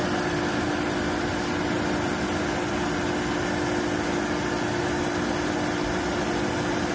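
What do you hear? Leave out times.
MultiCam CNC router's spindle cutting a black plastic sheet, with dust extraction at the cutter: a steady, loud machine noise with a constant low hum.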